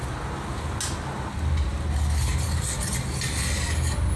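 Metal idli plate and steel bowl being handled as steamed idlis are lifted off the plate: a single metal clink about a second in, and a short scrape near the end, over a steady low hum.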